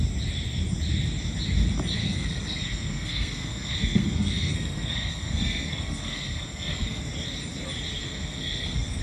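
Night insects chirping in an even pulse, about two chirps a second, over a low, uneven rumble of distant thunder that swells near the start and again about three and a half seconds in.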